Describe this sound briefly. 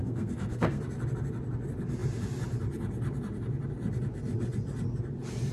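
Wax crayon scribbling back and forth on paper, colouring in a large area in steady strokes. A few sharp clicks come along the way.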